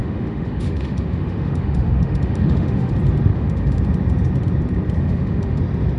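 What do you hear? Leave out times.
Steady low rumble of a car driving along, road and engine noise heard from inside the cabin, slowly growing a little louder.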